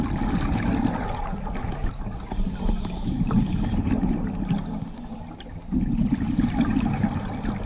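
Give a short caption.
A scuba diver's regulator breathing underwater.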